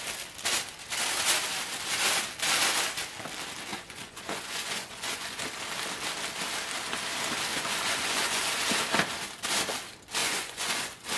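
Pink tissue paper rustling and crinkling as it is pulled out, bunched and stuffed into the top of a paper gift bag. The crackling goes on throughout, with many brief louder rustles.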